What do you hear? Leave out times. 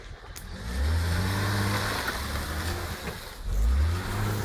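Hyundai Santa Fe SUV's engine revving under load as it climbs a rutted mud track, the revs rising and falling in three surges.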